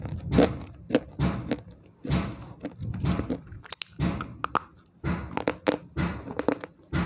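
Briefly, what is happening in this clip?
A person biting off and chewing something hard and brittle, in sharp, irregular crunches.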